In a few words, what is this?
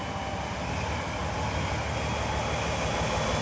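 diesel locomotive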